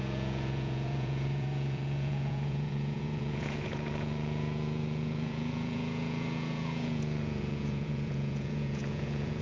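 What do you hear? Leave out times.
Diesel engine of a 1988-89 New Flyer D40HF transit bus, heard from inside the bus with body rattles and clicks.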